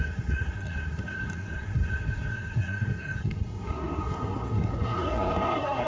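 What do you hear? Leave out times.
Locomotive air horn from an approaching train, not yet in sight.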